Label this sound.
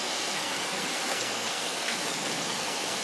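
rushing water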